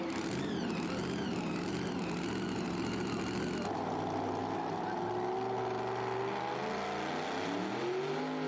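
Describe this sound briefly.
Supercharged engine of a super modified two-wheel-drive pulling truck under full load as it pulls the sled.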